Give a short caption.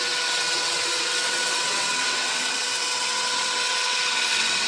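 Electric 450-size RC helicopter (HK 450 Pro TT) flying: a steady high-pitched whine from its brushless motor and spinning rotor.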